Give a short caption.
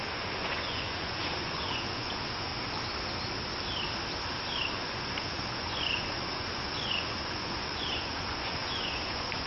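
Steady rush of a muddy creek's flowing water.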